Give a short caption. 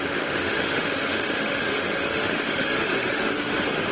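Caterpillar 385B L excavator's diesel engine running steadily under working load as the machine digs and dumps rock.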